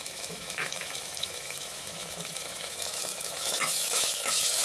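Onions and ginger-garlic paste sizzling in hot oil in a pressure cooker pot while a spatula stirs them, with a few sharp taps of the spatula against the pot. The sizzle grows louder about three and a half seconds in.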